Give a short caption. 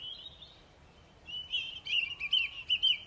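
Recorded woodland birdsong: several birds singing and calling in turn, a run of short high-pitched phrases of different shapes with brief gaps between them.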